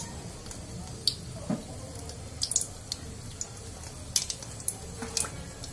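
Kachoris deep-frying in moderately hot oil in a kadai: a low steady sizzle with irregular sharp crackles and pops, which come more often in the second half.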